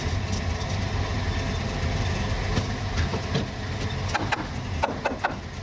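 An engine running steadily at an even idle, with a few sharp clicks and knocks a little past the middle.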